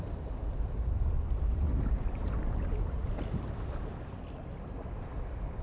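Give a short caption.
Harbour ambience around a moored yacht: a steady low rumble with faint lapping water and a few small clicks.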